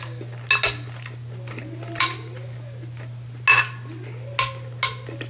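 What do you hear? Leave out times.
A metal spoon clinks and scrapes against a glass food container as food is scooped up, in irregular sharp clinks, with chewing in between. A steady low hum runs underneath.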